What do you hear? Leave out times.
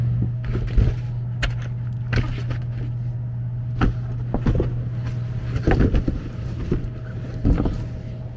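Cardboard boxes being shifted and knocked about.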